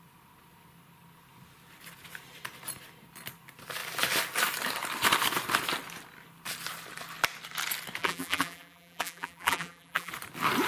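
Fishing bag fabric rustling and crinkling as a clear plastic lure box is slid into the bag's side pocket, with a few light knocks of the box. The handling starts about one and a half seconds in and gets louder and more scraping near the end.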